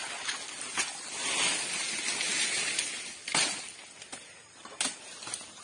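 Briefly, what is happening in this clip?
Dry sago palm fronds rustling and being pulled away.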